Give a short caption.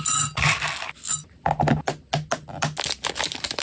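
Hamster snack packing: clear plastic bags crinkling and dry treats (pellets, puffed rice, small biscuits) clicking and rattling against plastic boxes. The sound comes as a close, busy run of short clicks and rustles with a few brief pauses.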